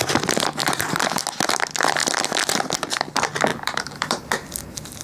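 A foil-lined plastic wrapper crinkles in the hands as it is opened and a plastic-wrapped bath ball is taken out. It makes a dense run of irregular crackles that thins out near the end.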